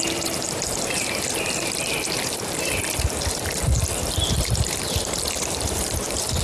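Water pouring in a steady stream from a wooden spout onto mossy rocks, with a few short low rumbles around the middle and near the end.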